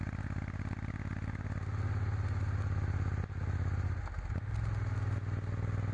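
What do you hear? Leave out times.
Triumph Bonneville T120 parallel-twin engine running steadily under way.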